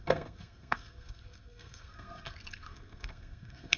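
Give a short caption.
Liquid sloshing and dribbling during food preparation, broken by sharp knocks and clatters.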